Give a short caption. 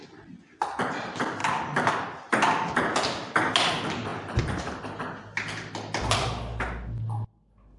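Table tennis rallies: the ball clicking back and forth off the paddles and the table in quick, irregular strikes, with a couple of short breaks between points.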